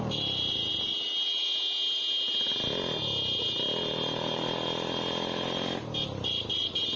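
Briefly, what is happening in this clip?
Motorcycle engine accelerating hard, its pitch climbing through each gear and dropping at each shift, again and again.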